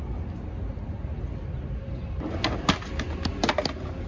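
Skateboard in use on concrete: about halfway in, a quick run of sharp clacks and knocks from the deck and wheels striking the ground, over a steady low city rumble.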